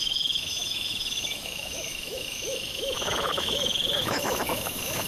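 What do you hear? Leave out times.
Wild boar and piglets rooting, snuffling and grunting close by.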